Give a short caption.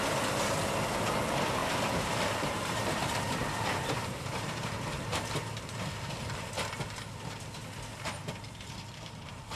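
A New Holland T7060 tractor's six-cylinder diesel runs steadily under load while pulling a New Holland D1210 big square baler, whose working parts add crunching and sharp knocks as it packs straw.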